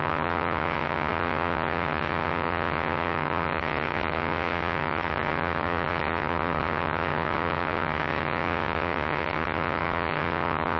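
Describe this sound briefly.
RiteWing Mini Drak FPV flying wing in flight, heard from its onboard camera: a steady rush of airflow over the microphone mixed with the drone of its electric motor and propeller, with a faint steady whine.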